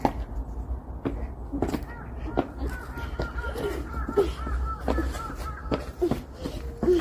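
Young children's short wordless vocal sounds and little exclamations while playing, with light footsteps on asphalt and a steady low rumble.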